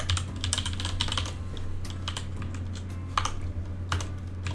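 Typing on a computer keyboard: quick irregular runs of key clicks with short pauses between them, over a steady low hum.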